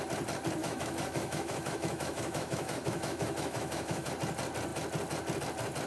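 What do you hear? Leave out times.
CNY E900 computerized embroidery machine stitching out a design: a rapid, even clatter of stitches at a steady fast rate as the embroidery unit moves the hoop.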